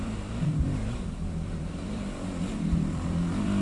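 Dirt bike engine running, its pitch rising and falling as the throttle is opened and closed.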